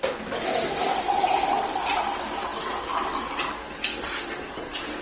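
Fingers mixing and squeezing wet rice on a plate, small wet squelches and clicks close to the microphone, after a brief loud rush of noise at the very start.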